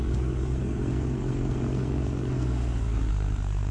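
Engine running steadily at an unchanging speed with a deep, even hum.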